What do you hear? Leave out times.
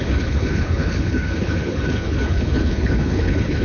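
Freight cars of a BNSF manifest train rolling past: steel wheels rumbling and clacking on the rails, with a thin steady high-pitched tone over it.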